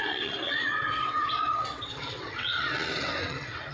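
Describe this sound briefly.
Several birds chirping and calling outdoors: many short, quick whistled notes overlapping throughout, over a faint low background rumble.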